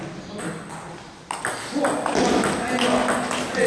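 Table tennis ball clicking sharply off the bats and the table in a rally. The hits start about one and a half seconds in and come every few tenths of a second, with hall echo.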